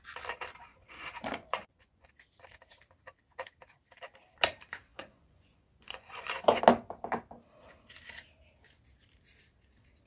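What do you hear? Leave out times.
Hands handling aluminium can parts and wire on a homemade TV antenna: scattered light clicks and taps.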